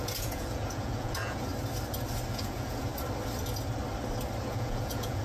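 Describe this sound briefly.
Metal tongs clicking against a stainless steel pot a few times as dry spaghetti is pushed into it, over a steady background hum.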